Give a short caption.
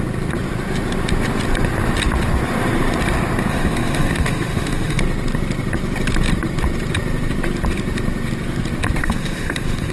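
Honda scooter riding down a steep street.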